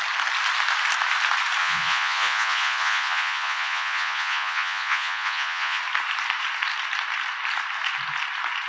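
A large audience applauding steadily, a dense patter of many hands clapping that slowly tapers off.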